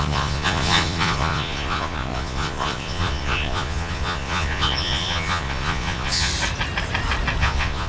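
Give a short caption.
Nesting waterbirds in a rookery colony calling: a dense, overlapping chorus of harsh, rapid calls.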